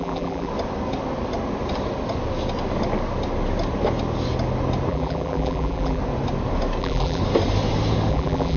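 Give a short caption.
Steady road and engine noise heard inside the cabin of a Ford Ranger Raptor pickup on the move.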